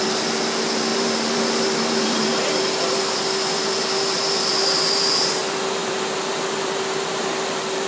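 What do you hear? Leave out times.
Steady drone of industrial machinery running, with a constant hum.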